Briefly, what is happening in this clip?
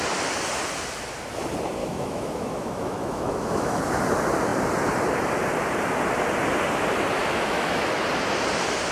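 Atlantic Ocean surf breaking on a sandy beach: waves crash and wash up the shore in slow swells.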